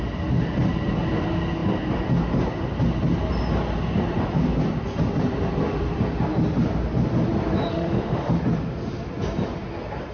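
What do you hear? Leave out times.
Metro-North M7A electric multiple-unit train pulling out.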